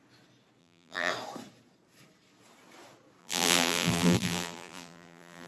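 A person's breath sounds: a short breath about half a second in, then a louder, longer breathy rush a couple of seconds later that fades away.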